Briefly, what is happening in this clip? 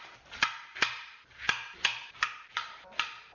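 A kitchen knife chopping a peeled pineapple on a cutting board.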